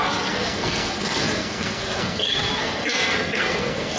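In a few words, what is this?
squash ball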